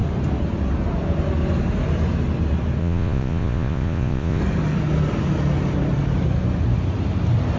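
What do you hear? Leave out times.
Steady road traffic noise with a low rumble of engines and tyres.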